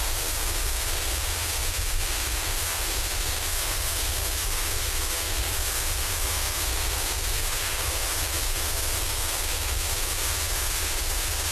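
Loud, steady hiss of white noise with a low hum underneath, unchanging, covering any sounds in the room.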